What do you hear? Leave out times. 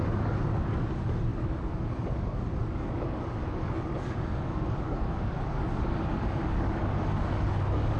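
Steady wind and road noise from a bicycle ride along a street.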